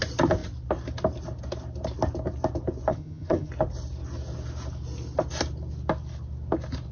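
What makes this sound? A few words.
spoon in bowl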